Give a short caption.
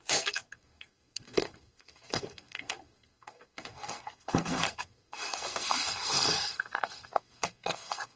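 Hands handling a boxed doll's packaging: the clear plastic window crinkles and the cardboard box rustles and tears in irregular spells, with scattered sharp clicks and taps.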